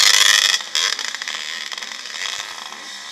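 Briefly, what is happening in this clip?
1955 Maico two-stroke single-cylinder motocross engine revving hard under race load, its pitch rising and falling again and again as the throttle opens and closes, with wind rush and rattle on the on-board camera.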